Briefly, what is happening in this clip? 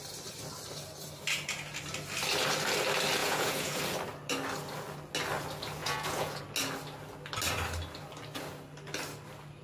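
A steel spoon stirring thick jaggery syrup in a steel kadhai, clinking against the pan.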